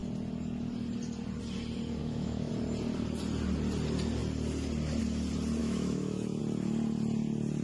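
Motor vehicle engine running steadily, its low hum growing somewhat louder partway through.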